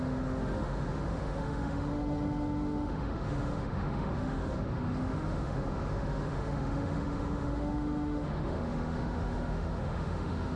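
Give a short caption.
BMW 325i rally car's straight-six engine held at high revs, heard from inside the cabin, over a steady rush of gravel and road noise.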